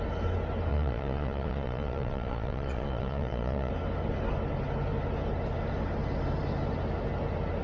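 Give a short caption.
GB Railfreight Class 66 diesel locomotive's two-stroke V12 engine running steadily with a low hum.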